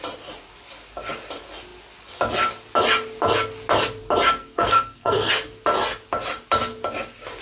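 Wooden spoon scraping browned ground meat across a black frying pan, a run of short scrapes about two a second with a faint ring from the pan. It stops abruptly near the end.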